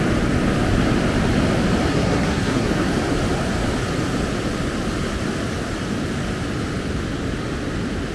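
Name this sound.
surf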